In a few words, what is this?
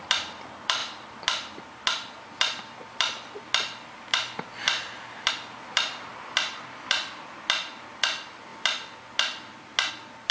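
metronome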